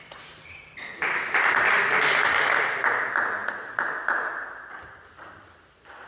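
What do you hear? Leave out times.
Table tennis rally in a reverberant sports hall.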